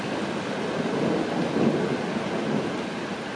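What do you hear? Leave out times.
Steady rain falling.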